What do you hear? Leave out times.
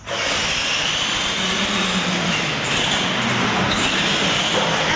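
Electric radio-controlled monster trucks driving fast across a concrete floor.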